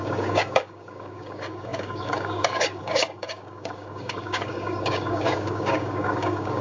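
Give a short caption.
Bread machine kneading pandesal dough on its dough cycle.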